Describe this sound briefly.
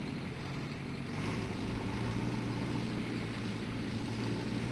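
JCB backhoe loader's diesel engine running steadily as the machine drives.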